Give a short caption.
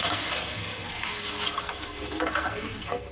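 Curd-and-gram-flour kadhi batter poured into hot ghee tempering in a steel kadhai.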